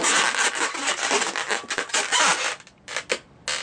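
A 260 latex twisting balloon rubbing against the hands as it is gripped and pulled down into a flower petal twist, dense for the first three seconds, then a few short sharp clicks near the end.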